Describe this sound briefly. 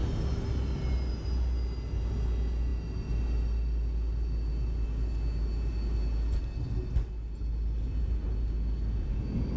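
Jet airliner cabin noise during the landing rollout: a loud, steady rumble with a high engine whine that slides down in pitch and later rises again.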